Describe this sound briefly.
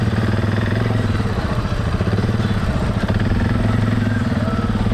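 Suzuki KingQuad ATV's single-cylinder four-stroke engine running steadily at low revs as the quad rolls slowly across sand.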